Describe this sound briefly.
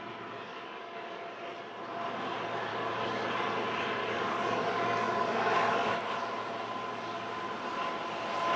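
Two GE ET44AC Tier 4 GEVO diesel-electric locomotives working a heavy stack train as they pass, their engines running with a steady high whine over a low rumble.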